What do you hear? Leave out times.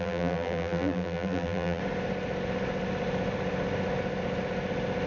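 Diesel locomotive and passenger train passing close by and moving on.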